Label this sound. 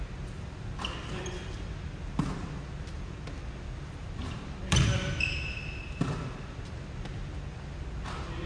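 basketball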